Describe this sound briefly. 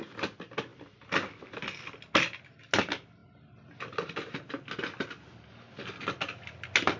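Diecast metal toy cars being handled and set down on a plastic storage case: irregular clicks, taps and knocks of metal on hard plastic, some louder clacks among them.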